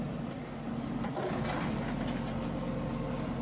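JCB backhoe loader's diesel engine running steadily as the backhoe works, with a brief louder clatter about one and a half seconds in.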